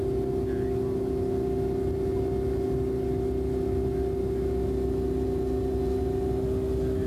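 Cabin noise of a Boeing 757-200 in flight, heard from a window seat beside the wing: a steady rumble with a droning hum from its Pratt & Whitney PW2000 turbofan engines. The hum steps down slightly in pitch about six seconds in.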